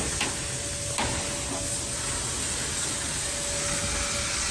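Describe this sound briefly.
Garratt steam locomotive 6029 standing close by: a steady low rumble and a steady hum.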